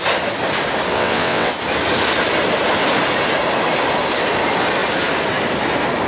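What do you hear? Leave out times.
Freight train of loaded tank cars and covered hopper cars passing at speed: a steady, loud rolling noise of steel wheels on rail.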